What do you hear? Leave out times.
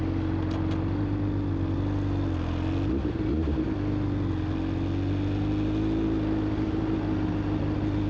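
Honda Hornet 600's inline-four engine heard from the bike while riding at a steady cruise.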